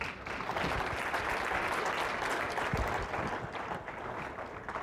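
Audience applauding, swelling within the first second and thinning out near the end.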